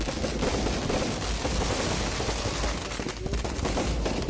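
Fireworks and firecrackers going off at close range, loud: a dense, unbroken crackle of rapid bangs.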